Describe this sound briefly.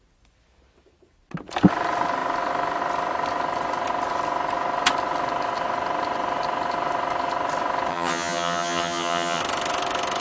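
A few sharp clicks.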